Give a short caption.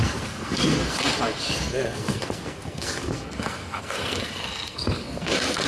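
A few basketball bounces on a hardwood gym floor, echoing in the large hall, under indistinct voices.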